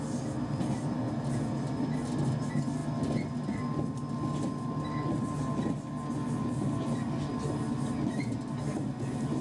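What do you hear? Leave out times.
JR East 115 series electric train running, heard from its KuMoHa 115 motor car: the MT54 traction motors hum with a steady whine over the rumble and clatter of the wheels on the rails.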